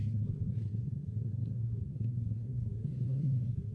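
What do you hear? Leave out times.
Steady low engine rumble, like a motor running at idle, with a few faint scattered clicks.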